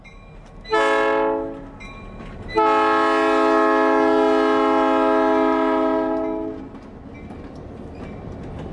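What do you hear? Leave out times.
Diesel locomotive air horn blowing the grade-crossing signal: two long blasts, a short one and a final long one, over the low running of the approaching engine.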